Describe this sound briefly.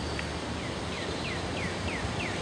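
Steady outdoor background noise with bird calls over it.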